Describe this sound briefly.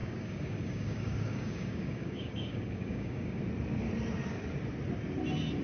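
Steady road and engine noise heard from inside the cabin of a moving car on a highway: a constant low rumble with a lighter hiss above it.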